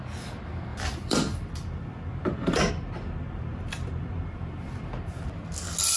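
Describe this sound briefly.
Tableware and coffee things being handled: a few scattered clicks and knocks.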